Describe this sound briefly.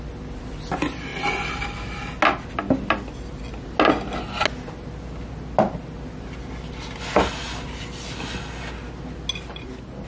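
Scattered clinks and knocks of tableware: a stainless scoop, a glass and plates set against ceramic and a wooden tray, with a couple of short rustling scrapes.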